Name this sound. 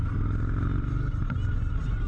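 motorcycle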